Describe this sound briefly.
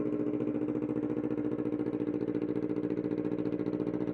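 Kawasaki Ninja 250 parallel-twin engine idling steadily through an aftermarket TOCE twin-outlet slip-on muffler, with a loud, aggressive exhaust note.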